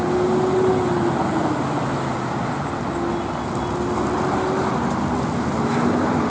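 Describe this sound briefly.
Road traffic.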